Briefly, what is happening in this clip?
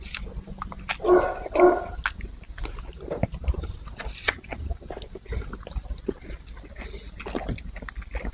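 A person chewing a mouthful of burger close to the microphone: soft, irregular wet clicks and smacks.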